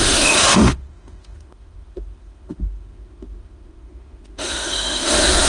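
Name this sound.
cordless drill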